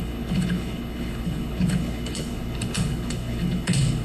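Computer keyboard keystrokes: scattered, irregular clicks a few at a time, with a louder click near the end, over a faint steady low hum.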